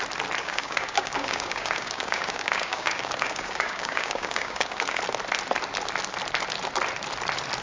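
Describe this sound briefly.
Large audience in a concert hall applauding steadily, many hands clapping at once in a dense, even patter.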